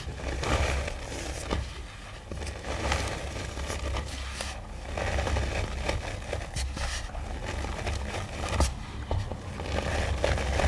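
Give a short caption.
Dry, powdery iron oxide pigment and chalk being worked by hand, giving an irregular scraping and crackling with a few louder spells.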